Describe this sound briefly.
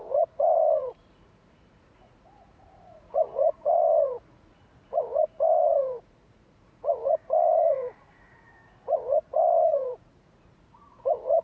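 Spotted dove cooing.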